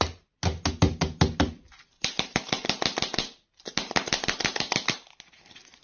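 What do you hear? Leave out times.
A foil wrapper crinkling and tearing as it is peeled off a plastic surprise-egg lollipop, in repeated bursts of crackly rustling.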